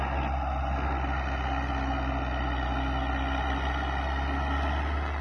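New Hindustan 60 hp tractor's diesel engine running steadily under load while pulling a disc harrow through the field.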